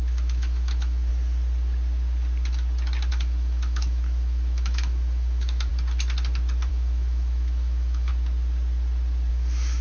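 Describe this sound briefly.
Computer keyboard being typed on in about five short bursts of rapid keystrokes, with pauses between them. A steady low hum runs underneath and is the loudest thing throughout.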